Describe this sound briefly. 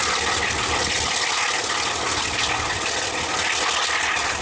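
ALCo RSD16 diesel locomotive's V16 engine running steadily as the locomotive pushes at the rear of a freight train and draws away.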